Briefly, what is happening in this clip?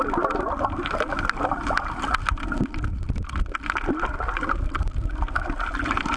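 Muffled underwater rumble and gurgling of water moving around a camera held below the surface, with a steady mid-pitched drone and wavering tones running under it.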